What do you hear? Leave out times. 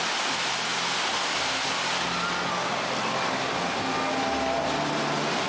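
Fountain jets spraying and splashing down into a shallow pool, a steady hiss of falling water.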